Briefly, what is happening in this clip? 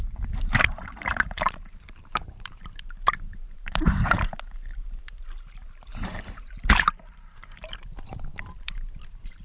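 Muffled underwater sound picked up by a diver's camera: water gurgling and sloshing over a low rumble, with scattered knocks and bumps.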